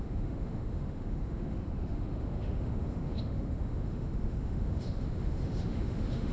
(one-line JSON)
{"title": "Visitor Centre, Cliff Ln, Bempton, Bridlington, UK - bird feeders at bempton ...", "date": "2021-12-05 09:30:00", "description": "bird feeders soundscape at rspb bempton ... xlr sass to zoom h5 ... unattended ... time edited recording ... bird calls ... tree sparrow ... blackbird ... great tit ... blue tit ... goldfinch ... herring gull ... windy ...", "latitude": "54.15", "longitude": "-0.17", "altitude": "94", "timezone": "Europe/London"}